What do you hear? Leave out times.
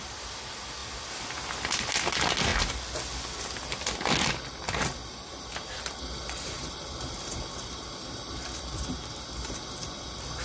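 Broth boiling in a pot, a steady bubbling.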